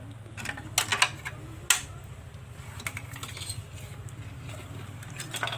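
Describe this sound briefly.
Clicks, knocks and light clatter from an old CRT television's circuit board and wiring being handled and lifted out of the chassis.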